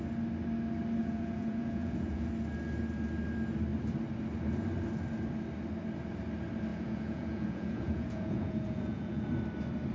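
Inside a London Underground S8 Stock train running at speed: a steady, even rumble of wheels on track. Faint thin whining tones sit above it and drift slightly in pitch.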